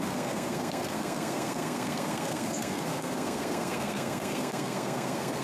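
Great tit pecking at a hanging crow's wing: faint, scattered light taps over a steady low background rumble.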